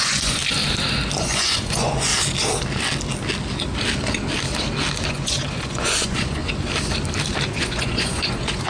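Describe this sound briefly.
Close-miked chewing of cheese kunafa: crisp shredded kataifi pastry crunching and crackling irregularly between softer mouth sounds.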